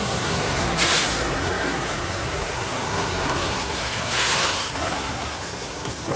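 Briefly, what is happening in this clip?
Heavy rain falling steadily.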